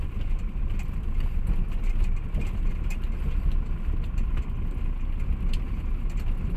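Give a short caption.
Car driving slowly over a rough gravel road, heard from inside the cabin: a steady low rumble of engine and tyres with scattered small ticks and knocks.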